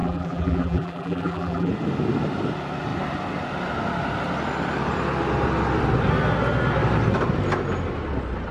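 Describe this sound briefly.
Large delivery truck's engine running as it drives in and stops.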